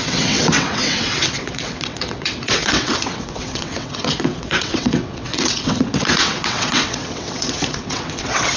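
Cardboard shipping box being opened by hand: packing tape tearing and cardboard and packing material rustling and crinkling, with several sharp cracks at irregular moments.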